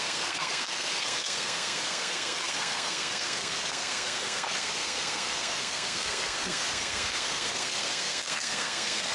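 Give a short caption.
Steady rushing hiss of forest ambience, broken by a few short snaps and rustles as large animals move through leaf litter and twigs close by.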